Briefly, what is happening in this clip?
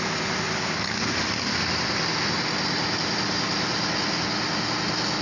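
Vehicle engines idling steadily close by in street traffic.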